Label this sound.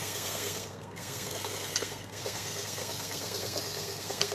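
toy motor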